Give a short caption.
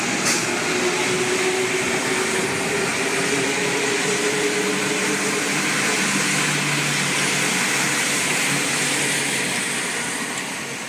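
Santiago Metro Line 1 rubber-tyred trains: one fades into the tunnel.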